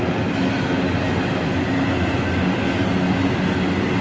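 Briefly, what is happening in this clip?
Double-stack intermodal freight train's well cars rolling past: a loud, steady rumble of steel wheels on rail.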